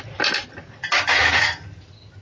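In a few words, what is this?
vegetable peeler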